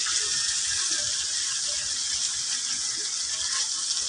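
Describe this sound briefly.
Onion-and-spice masala sizzling steadily in hot oil in a cast-iron pot, a continuous high hiss with a few faint ticks.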